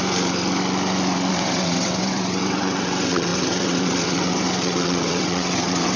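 Troy-Bilt 21-inch walk-behind lawn mower running steadily under load as it cuts tall brome grass.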